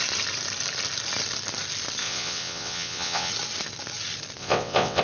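Hot ghee tempering with fried garlic poured onto mustard-greens saag, hissing and sizzling as it hits, then dying down over a few seconds. Near the end, a quick run of sharp knocks starts, about four or five a second.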